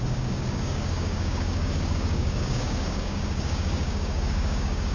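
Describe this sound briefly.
Boat engine running under way with a steady low drone, over the rush of the churning wake and wind buffeting the microphone.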